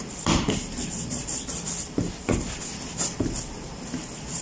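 Hands kneading a chilled ball of almond, coconut and amaranth flour dough on a countertop: faint rubbing broken by a few soft, dull thumps as the dough is pressed down, the strongest about half a second in.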